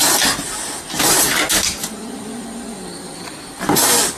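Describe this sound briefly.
A cat behind a car window hisses several times in short noisy bursts at a dog pawing at the outside of the car door.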